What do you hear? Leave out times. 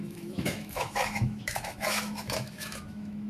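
Metal spoon scraping and clinking against a stainless steel wok while scooping out sticky biko, in several short clusters of strokes.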